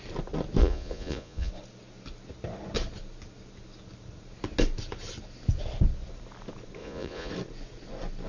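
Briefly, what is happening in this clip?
Hands handling a dark cardboard or plastic card box and sleeve: scattered sharp clicks, taps and knocks with soft rubbing and sliding as it is turned over and opened to slide a card out. A faint steady low hum lies underneath.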